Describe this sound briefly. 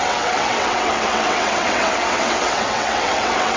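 Handheld hair dryer blowing steadily, a loud even rush of air with a thin whine that comes and goes.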